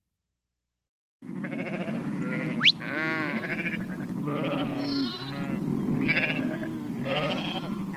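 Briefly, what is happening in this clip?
Animal calls.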